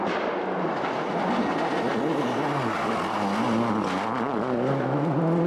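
Ford Focus WRC's 2.0-litre turbocharged four-cylinder rally engine at full throttle as the car approaches and passes, its pitch rising and falling through the gear changes. Two sharp cracks cut through the engine note.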